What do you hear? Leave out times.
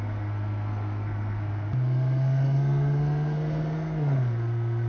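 Mercedes-Benz E-Class Coupe driving at speed: a steady low engine drone with road noise.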